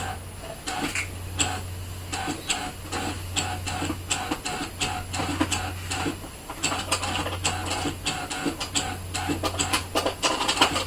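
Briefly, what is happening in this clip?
Brother ScanNCut DX SDX1200 cutting machine working through a drawing job with a foiling tool. Its motors make short whirring strokes and steady clicking as the tool carriage and mat move.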